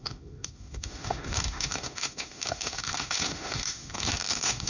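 Plastic toy packaging being torn open and crinkled by hand, in irregular bursts of crackling and tearing that grow busier toward the end.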